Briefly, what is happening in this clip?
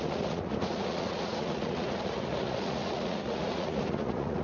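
Strong storm wind buffeting the microphone over the steady rush of heavy surf breaking on the beach. The noise is loud and continuous, with gusts flaring in and out.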